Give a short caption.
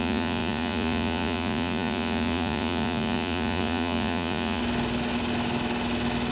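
16mm film projector running: a steady, unchanging motor hum with a strong low tone over a faint even hiss.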